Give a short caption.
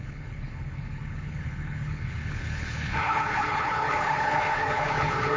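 A train drawing near and passing.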